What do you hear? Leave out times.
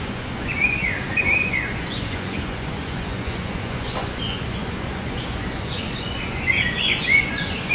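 Woodland songbird singing short phrases of quick, chirping high notes several times over a steady background hiss.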